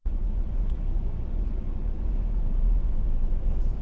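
Diesel engine of an Alexander Dennis Enviro500 MMC double-decker bus running, heard from inside the upper deck as a loud, steady low drone. It starts abruptly about a quarter second in.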